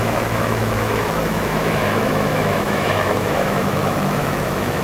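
A steady, low engine-like drone holds through the whole stretch, its pitch wavering slightly, over a soft, even murmur from the spectators between points.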